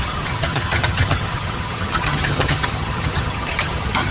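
Computer keyboard typing in a few short runs of keystrokes. A faint steady tone sits underneath.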